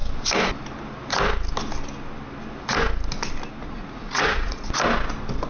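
Wavy-bladed crinkle-cut knife chopping down through a raw potato onto a wooden cutting board. There are sharp cut-and-knock strokes, often two close together, coming about every second and a half as slab after slab is cut off.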